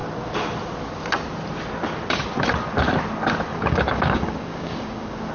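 Irregular light clicks and knocks of hard objects being handled while engine oil is being filled. Single knocks come about one and two seconds in, then a denser cluster of clicks a little past the middle, over a faint steady hum.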